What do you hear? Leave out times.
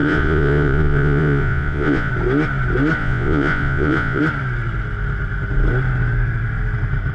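Snowmobile engine under the rider's throttle, its pitch rising and falling again and again as it revs up and eases off.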